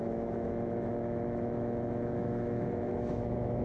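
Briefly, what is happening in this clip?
Paramotor engine and propeller running steadily under power.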